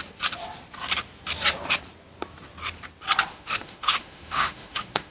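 A spoon stirring glue and shaving cream in a bowl: repeated rubbing, scraping strokes about twice a second, with a few sharp clicks.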